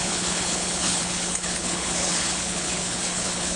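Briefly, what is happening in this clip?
A machine running steadily: a constant low hum under an even hiss.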